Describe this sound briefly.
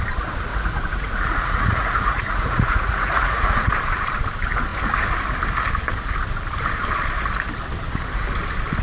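Steady wind and sea noise on a small fishing boat, a low rumble under a hiss, with a few light knocks on the hull or rod.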